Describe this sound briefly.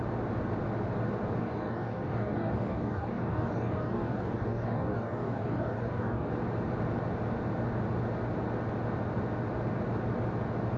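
Steady cockpit drone of a Robin CDI light aircraft in cruise: the turbodiesel engine and propeller running at constant power, with airflow noise over the canopy.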